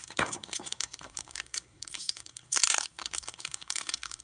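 Foil wrapper of a Pokémon TCG booster pack crinkling and tearing as it is pulled open by hand: a run of crackles, with a louder stretch about three seconds in.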